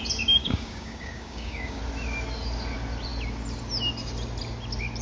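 Garden birds singing, many short chirps and whistled notes scattered throughout, over a low steady outdoor rumble.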